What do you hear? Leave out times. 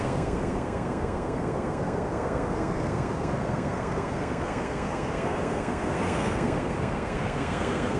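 Ocean surf on a sandy beach: a steady rush of waves breaking and washing up, with a wave now and then breaking a little louder.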